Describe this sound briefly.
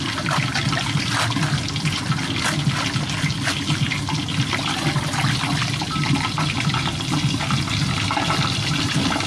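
Water splashing and sloshing in a stainless steel bowl as vegetables are washed by hand, with many small sharp splashes and drips over a steady watery hiss.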